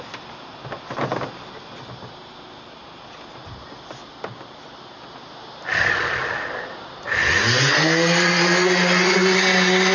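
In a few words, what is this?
sander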